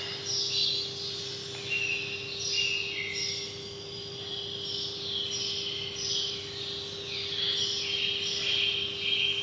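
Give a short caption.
Several birds chirping in a dense, continuous run of short high calls, over a steady low hum.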